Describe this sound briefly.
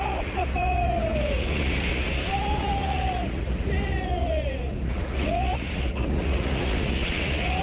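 Heavy wind rush over the microphone of a tandem paraglider flying steeply banked turns, constant throughout.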